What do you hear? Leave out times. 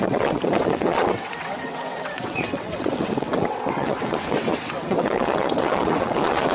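Wind buffeting the microphone in repeated loud gusts, with people's voices in the background.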